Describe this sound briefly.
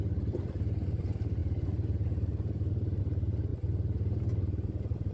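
ATV quad-bike engine running steadily as it rides along a path.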